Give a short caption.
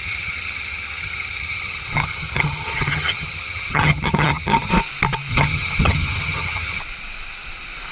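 Steady hiss of a small waterfall pouring into a rock pool.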